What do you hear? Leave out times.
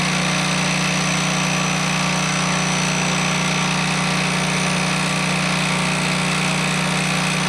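Simpson gas pressure washer running under load, its engine and pump giving a loud, steady drone while it sprays detergent through the black soaker tip.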